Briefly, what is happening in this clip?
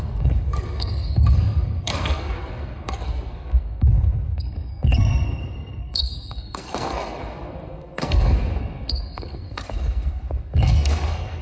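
Badminton singles rally on a wooden gym floor.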